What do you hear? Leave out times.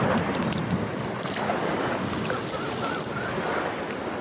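Sea surf washing against the shore, with wind buffeting the microphone.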